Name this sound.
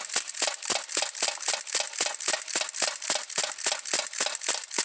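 air rifle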